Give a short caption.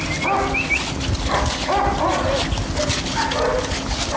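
A greyhound-type dog vocalizing in repeated short bursts of yelps and whines, with faint high squeaks in quick runs of three or four and many light clicks throughout.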